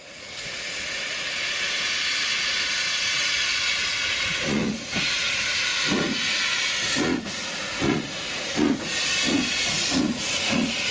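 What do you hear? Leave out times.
Two steam locomotives, an S&DJR 7F 2-8-0 and a BR Standard Class 5 4-6-0, double-heading a train away from a stand.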